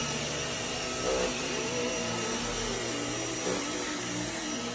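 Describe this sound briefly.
Corded upright vacuum cleaner running steadily as it is pushed over carpet.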